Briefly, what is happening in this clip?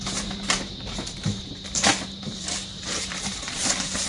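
Paper and a plastic bag rustling and crinkling in short, irregular bursts as a child handles paper cutout figures.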